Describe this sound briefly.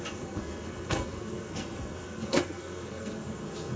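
Honey bee colony buzzing in a steady drone close to the comb.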